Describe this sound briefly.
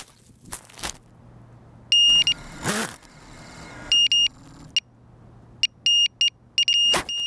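5-inch FPV quadcopter sitting after a crash, recorded on its onboard camera: a few short high beeps and sharp clicks over a quiet background.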